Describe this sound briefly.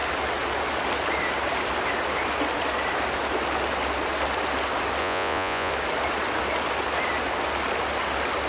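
Steady rushing of a cascading waterfall: an even, unbroken hiss of falling water with a low rumble underneath.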